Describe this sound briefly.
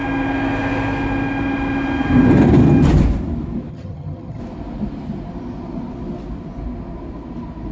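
Doors of a HÉV suburban electric train at a stop.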